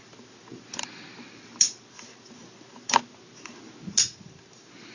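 Tim Galyean Lahar Pro Series flipper knife, with a ball-bearing (IKBS) pivot, being worked open and shut by hand: four sharp metallic clicks as the blade snaps out and locks, then closes.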